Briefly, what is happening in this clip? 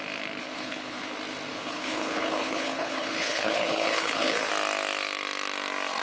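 The small engine of a caged kart running hard around a track, its note dipping as it slows for the bends and climbing again as it accelerates out.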